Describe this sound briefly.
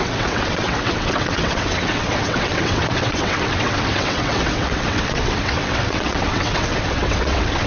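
Steady rain falling, with many separate drops tapping sharply on nearby surfaces.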